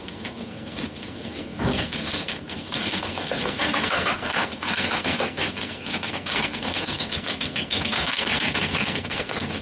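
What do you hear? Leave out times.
Shetland sheepdog puppies scrambling and tussling on newspaper, the paper rustling and crinkling irregularly, with a few brief high whimpers late on.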